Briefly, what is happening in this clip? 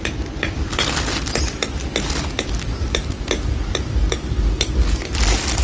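Knife cutting through a sponge cake on a ceramic plate, with a run of small sharp clicks as the blade knocks against the plate.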